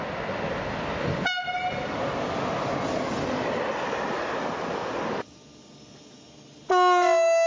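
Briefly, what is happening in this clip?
Trains passing with a steady rush of wheel and running noise.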